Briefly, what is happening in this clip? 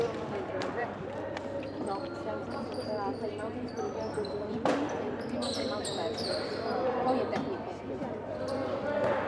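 Sounds of a live youth basketball game in a large, echoing gym: a basketball bouncing on the hardwood court, with players' shouts and voices ringing through the hall.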